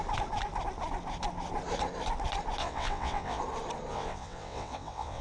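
Baitcasting reel being cranked fast close to the microphone, with a steady whir from its gears and irregular sharp clicks over it, as a hooked bass is reeled in. The whir eases off about four seconds in.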